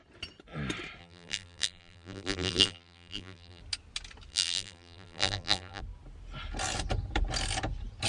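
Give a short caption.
Ratchet wrench clicking in a quick run of strokes as the 19 mm steering-wheel bolt is backed out.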